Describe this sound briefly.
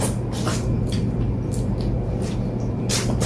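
Eating with bare hands: scattered wet clicks, smacks and squishes of shrimp being peeled and chewed, over a faint low steady hum.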